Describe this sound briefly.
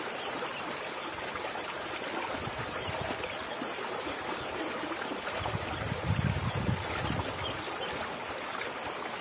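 Steady rush and trickle of water running in an irrigation ditch.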